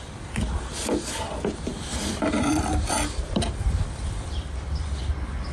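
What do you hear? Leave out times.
Kitchen knife cutting peeled citrus fruit in half on a plastic cutting board: soft slicing and handling.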